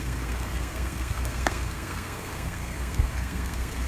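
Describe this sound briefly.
Spiced oil frying in a pan with chunks of green mango, sizzling steadily with scattered small pops.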